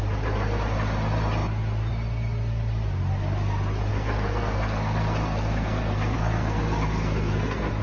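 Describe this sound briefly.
Komatsu D20P bulldozer's diesel engine running under load as it pushes soil, its note shifting several times, with swells of mechanical clatter from the tracks and blade.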